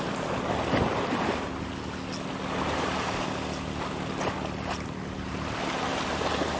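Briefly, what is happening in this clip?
Small waves surging and washing over a rocky shore.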